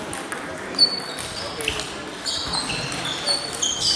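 Table tennis balls clicking off bats and tables in quick succession during doubles play, some clicks with a brief high ping. One sharp click about a second in is the loudest.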